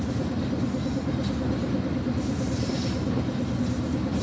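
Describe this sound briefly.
Pakistan Railways diesel-electric locomotive running along the line at speed, heard from the cab doorway: a steady engine drone under wind and the noise of wheels rolling on the rails, with scattered clicks from the track.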